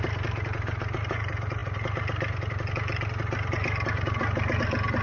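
An engine idling steadily, with a fast, even pulsing.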